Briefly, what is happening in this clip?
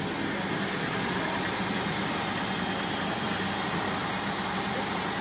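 Tractor engine running steadily while its hydraulic tipper holds the trolley bed raised to dump a load of soil. The sound gets louder.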